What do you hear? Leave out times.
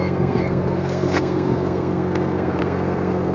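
Steady low drone of the passing lake freighter Tecumseh's engines, several steady tones growing slightly louder as the ship draws nearer.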